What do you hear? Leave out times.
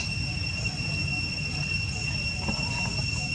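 Steady high-pitched insect drone, one unbroken tone throughout, over a constant low rumble.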